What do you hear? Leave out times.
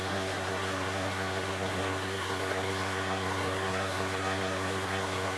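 Borewell drilling rig's engine running heavily.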